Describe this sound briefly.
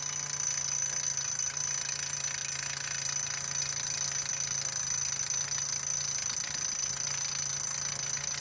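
Messer JH-70 petrol post driver running continuously, its engine and rapid hammer blows driving a steel post into the ground.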